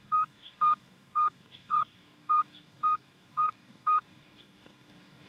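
Radio telemetry receiver beeping a good signal from the radio transmitter on an eagle's tracking harness: nine short, evenly spaced tone pips, about two a second at one steady pitch, stopping about four seconds in.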